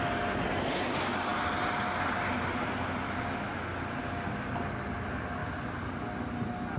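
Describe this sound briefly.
City bus drivetrain whining and running.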